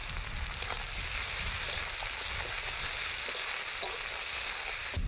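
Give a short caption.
Curry leaves and sliced onions sizzling in hot oil in a metal kadai while a spatula stirs them, with a few small clicks of the spatula against the pan.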